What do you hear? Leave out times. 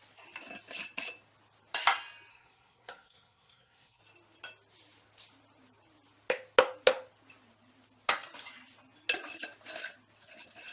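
Irregular clinks, taps and knocks of a jar and a ceramic crucible being handled on a table while a powdered mixture is poured from the jar into the crucible.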